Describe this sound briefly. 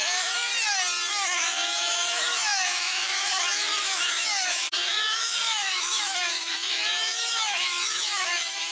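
Several F2C team-racing control-line model aircraft with 2.5 cc diesel engines running flat out together, a high whine from each.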